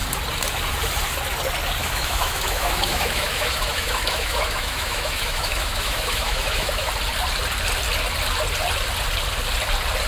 refrath, stadtpark, holzbrücke - refrath, stadtpark, unter holzbrücke
morgens an kleinem bach unter holzbrücke, das gluckern und plätschern des wassers ein fussgänger überquert die brücke
soundmap nrw - social ambiences - sound in public spaces - in & outdoor nearfield recordings